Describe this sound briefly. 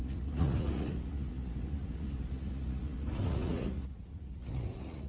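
Steady low rumble of a vehicle running, heard from inside the cabin, with a few short bursts of a food bag rustling and crinkling.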